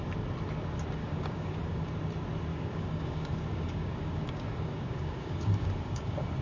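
Steady low hum inside a car cabin, with a few faint clicks.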